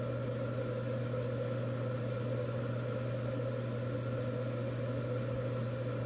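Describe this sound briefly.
Steady mechanical hum with a constant low drone and a few fixed tones, level and unchanging throughout.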